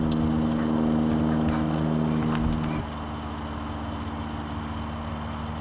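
A steady hum of several even pitches that cuts off sharply a little past halfway, leaving a quieter low hum, with a few faint clicks of a horse's hooves on arena sand in the first half.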